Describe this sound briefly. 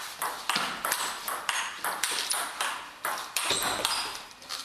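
Table tennis ball being hit back and forth in quick rallies.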